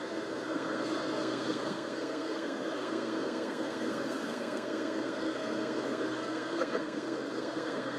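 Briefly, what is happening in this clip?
Komatsu PC78US mini excavator's diesel engine running steadily, a constant hum with a steady pitched note over it.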